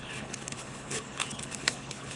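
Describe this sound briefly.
A sheet of paper being folded and creased by hand on a cutting mat: faint rustling with scattered small crackles and ticks.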